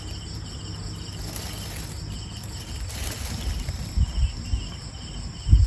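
An insect chirping quietly in short, evenly spaced pulses, about two a second, over faint background noise, with a brief low thump near the end.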